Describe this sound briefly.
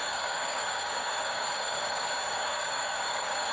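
Leaf 48V 1500W brushless direct-drive hub motor in a 26-inch rear wheel, spinning free off the ground.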